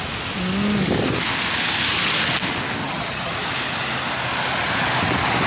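Steady rushing hiss of rain and water on a wet street, with a low steady hum joining about three and a half seconds in.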